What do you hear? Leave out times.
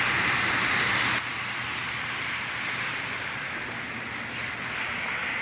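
Cars driving on a flooded, rain-soaked road, their tyres hissing through standing water over a steady traffic wash.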